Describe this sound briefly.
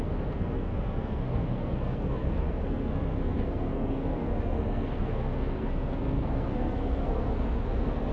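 Street ambience beside a busy multi-lane city road.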